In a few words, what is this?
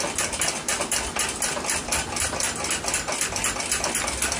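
clock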